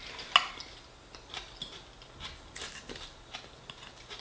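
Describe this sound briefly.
Close-up eating sounds: chewing a mouthful of soft fish pie and salad, with a metal fork and spoon clicking and scraping on a ceramic plate. Short scattered clicks throughout.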